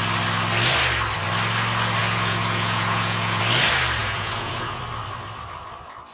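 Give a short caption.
Cub Cadet ZT1 zero-turn mower's engine running steadily.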